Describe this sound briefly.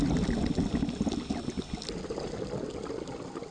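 Scuba regulator exhaust heard underwater.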